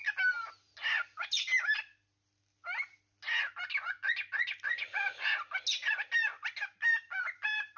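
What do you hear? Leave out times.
Cockatiel calling almost nonstop in rapid strings of short, chattering calls.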